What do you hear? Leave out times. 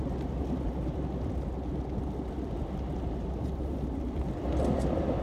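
Steady low rumble of a car's tyres and engine heard from inside the cabin while driving on a snow-covered highway.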